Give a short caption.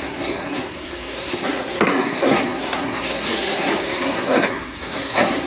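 Radio-controlled monster trucks running on carpet and over wooden ramps: a steady rough rushing noise broken by a series of sharp knocks and clatters.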